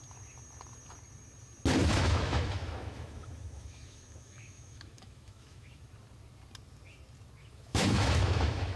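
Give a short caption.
Ceremonial field-gun salute.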